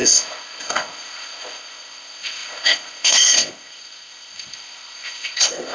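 Metal clinks from a long steel bar and socket being taken off an engine bolt and handled, with a louder ringing metallic clang about three seconds in and another clink near the end.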